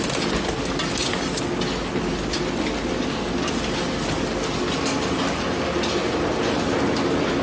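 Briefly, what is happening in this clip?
Waste crusher line running.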